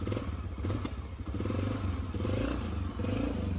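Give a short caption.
Honda Dominator's single-cylinder four-stroke engine idling with a rapid, even pulse through an exhaust fitted with a removable dB killer.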